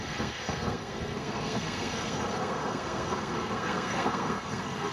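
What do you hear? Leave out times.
Pacific surf washing steadily onto the beach, mixed with wind on the microphone and faint voices of people nearby.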